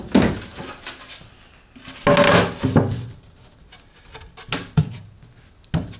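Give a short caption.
A thin plywood panel is handled and laid onto a wooden console frame, giving a series of scrapes and wooden thunks and knocks.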